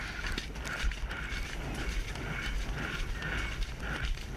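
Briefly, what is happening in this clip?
Horse cantering, heard from the rider's helmet camera.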